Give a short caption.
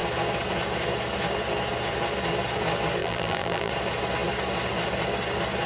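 KitchenAid stand mixer motor running with a steady hum on a low speed (setting 2). Its dough hook is turning through dry flour in the steel bowl.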